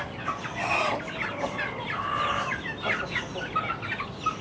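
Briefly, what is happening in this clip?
A flock of half-grown Aseel chicks clucking and peeping in many rapid, overlapping short calls.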